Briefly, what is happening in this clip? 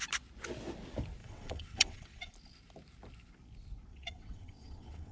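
Hands working a baitcasting fishing reel and its line, giving a few sharp clicks and short runs of ticks, over a steady low rumble.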